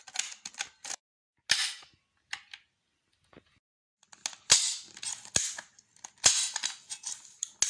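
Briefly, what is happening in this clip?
A plastic multi-function pencil box being worked by hand: its push buttons, spring-loaded pop-out compartments and lid click and snap in short bursts of rapid, sharp clicks, with brief pauses between them.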